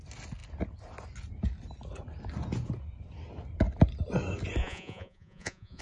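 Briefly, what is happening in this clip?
Camera handling noise as the camera is moved about and set down: scattered sharp knocks and clicks with rustling between them.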